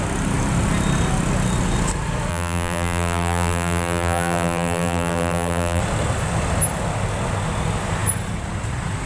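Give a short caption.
Heavy vehicle engines running steadily at low revs as a medium bus works round a steep uphill hairpin, with motorcycles passing and scattered shouted voices.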